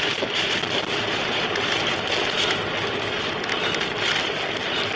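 Heavy rain pelting a car's windshield and body, heard from inside the moving car, with a dense patter of drop impacts over steady road and engine noise.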